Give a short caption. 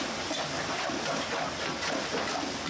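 Steady rushing noise of a restaurant kitchen at work, with faint voices underneath.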